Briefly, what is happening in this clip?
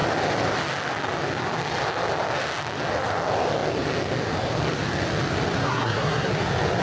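Twin J79 turbojets of an F-4EJ Kai Phantom II running at high power as the jet rolls for takeoff.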